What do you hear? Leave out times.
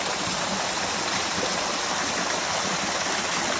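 Waterfall pouring off a rock face into a lake: a steady rush of falling and splashing water.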